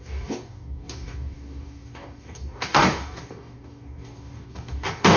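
Large cardboard shipping boxes being handled: cardboard scraping and bumping as a box is tilted and its flaps pulled open. Two louder scrapes come about three seconds in and near the end.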